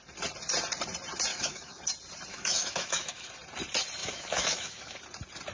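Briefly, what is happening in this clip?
Full-contact armoured sword fight: swords striking steel plate armour.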